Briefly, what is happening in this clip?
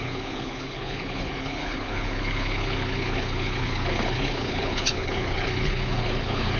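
New Holland TT4.65 tractor's diesel engine running steadily under load while pulling a mounted plough, heard from inside the cab.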